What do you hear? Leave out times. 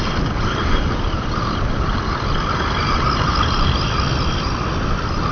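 Radio-controlled car driving over dirt, its motor giving a steady whine.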